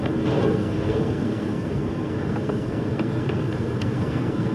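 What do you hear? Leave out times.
Steady low drone of a car ferry under way: engine and hull rumble with a constant hum over a wash of sea noise.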